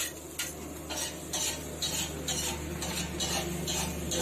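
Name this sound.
spatula on griddle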